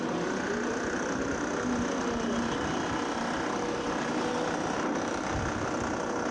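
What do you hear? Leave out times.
Motor vehicle and machinery engines running steadily.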